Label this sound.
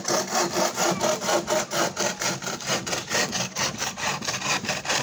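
hand saw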